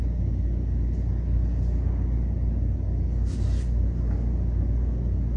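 Steady low rumble of background room noise, with one brief soft hiss a little past halfway.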